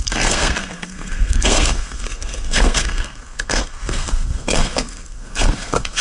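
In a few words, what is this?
footsteps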